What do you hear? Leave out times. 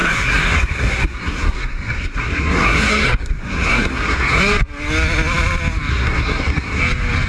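Kawasaki KX125's two-stroke single-cylinder engine revving hard and falling off again and again as the rider works the throttle and shifts through the gears, with wind buffeting the microphone.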